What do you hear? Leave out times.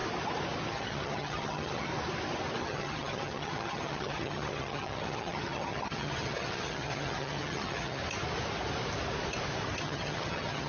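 Steady rush of flowing river water with scattered small clicks and knocks.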